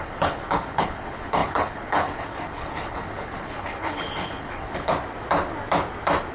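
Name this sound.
knocking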